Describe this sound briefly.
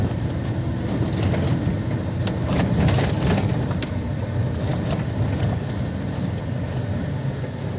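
Car driving over a dirt desert track, heard from inside the cabin: a steady low rumble of engine and tyres, with occasional short knocks from bumps.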